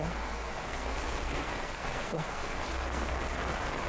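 Heavy rain pouring down steadily on wet paving, an even hiss.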